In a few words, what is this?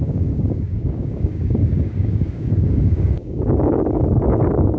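wind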